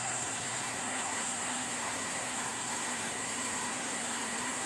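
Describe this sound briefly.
Cummins ISX diesel truck engine idling.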